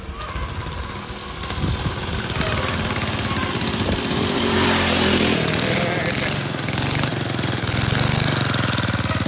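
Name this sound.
engine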